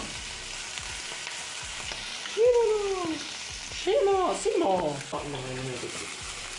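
Oil sizzling in a nonstick frying pan with canned tuna, as diced raw salmon is tipped in from a wooden cutting board about three seconds in, with scattered clicks of stirring. Midway a person's voice calls out loudly twice without words, the first a long falling cry.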